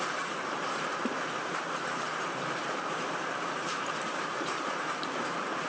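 Steady rush of storm wind and rain, with a few light ticks of drops striking the window glass.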